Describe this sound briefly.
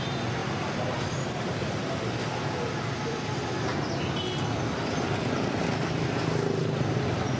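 Busy street traffic of motor scooters and cars running past steadily, with horns honking.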